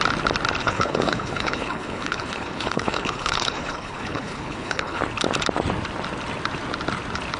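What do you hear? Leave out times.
Wind rushing over the microphone and tyre noise on pavement from a bicycle riding along at speed.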